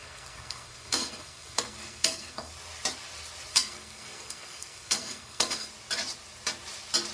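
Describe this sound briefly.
Metal spatula scraping and clanking against a wok as a stir-fry is turned, over a low steady frying sizzle.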